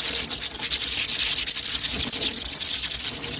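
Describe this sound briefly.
Bats giving a dense, steady crackle of rapid clicks and chirps.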